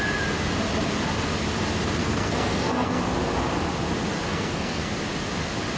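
Overhead grab crane running under test: a steady, loud mechanical rumble of its hoist and grab machinery as the clamshell bucket is worked, with a brief knock about halfway through.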